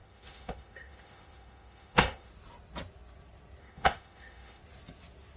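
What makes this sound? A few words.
cutting board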